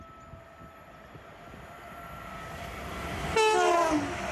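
An approaching electric multiple unit, a Class 350 Desiro, growing steadily louder. About three and a half seconds in it sounds a loud two-tone horn, high then low, for about half a second, followed by the rising rush of the train running through.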